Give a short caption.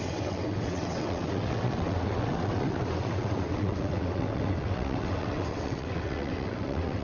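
Intermodal freight train's trailer and container flatcars rolling past: a steady loud rumble and rattle of steel wheels on rail, with brief high wheel squeals now and then.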